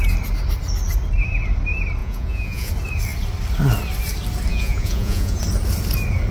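Outdoor ambience with a small bird chirping: short, slightly falling chirps repeated about every half second, over a low rumble. One brief falling sound comes about three and a half seconds in.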